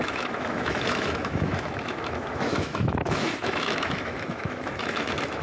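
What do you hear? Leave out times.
Electric mountain bike riding fast down a rocky gravel trail: tyres crunching over stones and the bike rattling and knocking over bumps, with wind buffeting the camera microphone.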